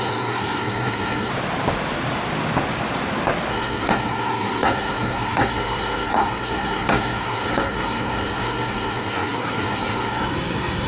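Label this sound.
hammer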